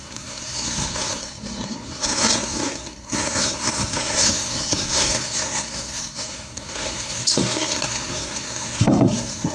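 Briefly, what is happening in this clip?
Plastic packaging and bubble wrap being handled and pulled about, rustling and crinkling continuously with irregular sharp crackles.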